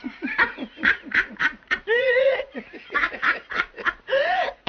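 A woman laughing in quick, cackling bursts, with a man laughing along; a longer burst of laughter comes near the end.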